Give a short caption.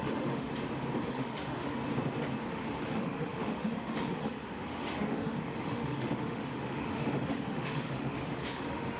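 E501 series electric train running steadily at speed, heard from inside the passenger car: continuous rolling noise with a faint steady whine and scattered clicks of the wheels over the rails.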